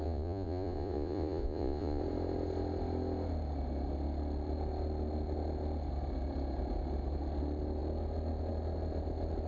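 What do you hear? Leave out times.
Scooter engine idling at a standstill.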